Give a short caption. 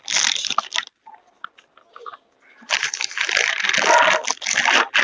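Clear plastic parts bag crinkling and rustling in the hands in several short bursts.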